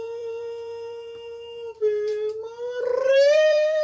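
A man's voice singing long held notes without words, like a wail: one steady note, a short break about two seconds in, then a new note that climbs and wavers, falling off near the end.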